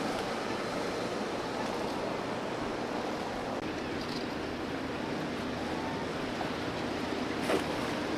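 Steady wash of waves and wind in an inlet, with a faint, even hum of a boat's engine underneath. A short knock sounds near the end.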